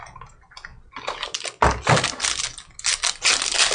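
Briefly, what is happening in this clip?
A cardboard trading-card box (Panini Mosaic Choice) being opened and handled: irregular rustling, scraping and light tearing of cardboard and packaging.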